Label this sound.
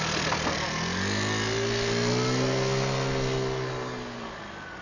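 vehicle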